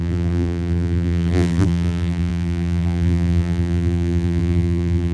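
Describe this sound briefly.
Many motorcycles riding past in slow procession, their engines making a dense, steady low drone.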